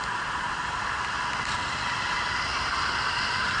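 Steady hiss of street traffic noise, even and without distinct events, with a man's voice starting at the very end.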